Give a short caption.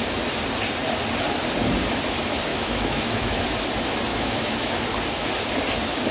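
Heavy rain making a steady, even hiss, with a few short clicks over it.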